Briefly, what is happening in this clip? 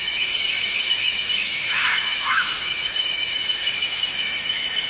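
Tropical forest soundscape.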